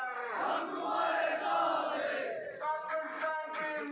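Protesters shouting a slogan together. A single leading voice calls out at the start and again near the end, and the crowd answers in unison in between.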